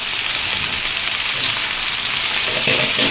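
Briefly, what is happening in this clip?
Chopped onion and tomato with tomato sauce sizzling steadily in oil in a nonstick frying pan as they are sautéed.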